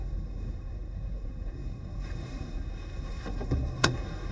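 Car engine running with a low steady rumble. A hiss comes in about two seconds in, and near the end come a few light clicks, then one sharp click.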